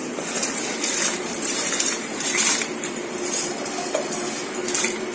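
Soaked basmati rice being tipped and scraped from a steel bowl into a steel pot of boiling water: the bowl clinks and scrapes against the pot several times over the hiss of the boiling water.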